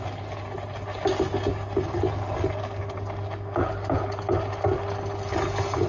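Wooden spoon stirring sliced vegetables in a stainless steel pan: soft scraping and tapping, with a few sharper knocks of the spoon against the pan about three and a half seconds in. A low steady hum runs underneath.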